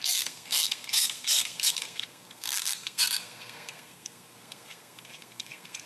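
About eight short, sharp metallic rasping strokes over three seconds, sounding like a ratchet, as the bolt is worked out of a new billet shifter arm. They are followed by faint ticks of handled hardware.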